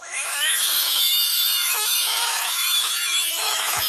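Budgett's frog giving its defensive scream when poked: a loud, long wailing cry that sounds like a cat yowling, starting just after the finger touches it and running on without a pause.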